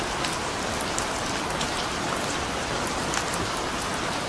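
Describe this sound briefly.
Steady rain falling, an even hiss with scattered small drop ticks.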